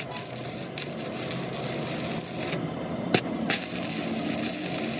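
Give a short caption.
Hand work on a workpiece: steady scraping and rubbing.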